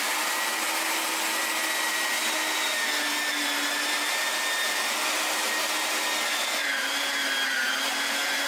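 Electric meat grinder switched on and spinning up at once, then running with a steady motor whine as red bell peppers are pushed through it. The pitch dips slightly about six and a half seconds in.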